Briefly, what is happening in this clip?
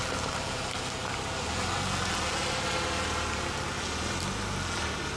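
Ford Ranger Raptor pickup engine running at low speed as it crawls over a rocky trail.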